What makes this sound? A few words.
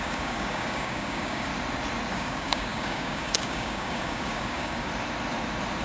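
diesel locomotive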